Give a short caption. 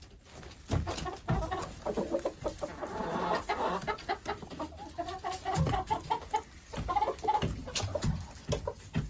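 A flock of hens and roosters clucking steadily, many short repeated calls overlapping.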